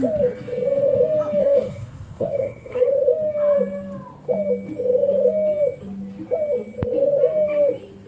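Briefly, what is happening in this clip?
Ringneck dove (Barbary dove, burung puter) cooing over and over.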